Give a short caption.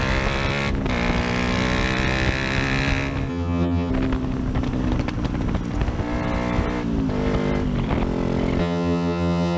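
Yamaha YZF-R125's single-cylinder 125 cc four-stroke engine running under the rider. Its pitch climbs and drops back at several gear changes.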